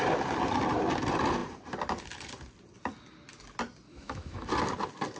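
Plastic figure packaging being handled and pried open: a crinkly rustle for about a second and a half, then a few sharp plastic clicks and short rustles as the figure is worked loose from its tray.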